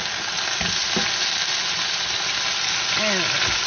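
Ground-pork burger patties sizzling steadily as they fry in butter in a skillet.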